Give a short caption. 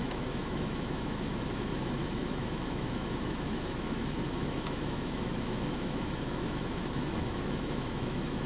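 Diesel engine of a Nissan Diesel UA city bus with Fuji Heavy Industries 7E body (KC-UA460HSN) running steadily.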